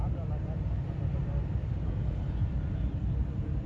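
Steady low rumble, with faint, indistinct voices talking at a distance in the first moments.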